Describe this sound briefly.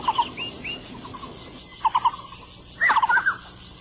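Birds calling over and over.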